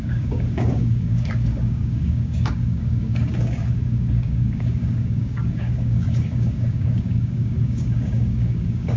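A steady low hum, with a few faint taps and knocks scattered through it.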